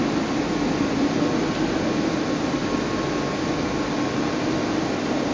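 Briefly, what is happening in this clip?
Steady machinery hum in a machine shop: a constant low drone with a faint, thin higher tone above it, no strikes or breaks.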